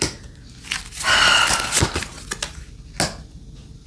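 Tarot cards being handled and laid down on a table: a few sharp taps as cards are set down, with a brief papery rustle of a card sliding about a second in.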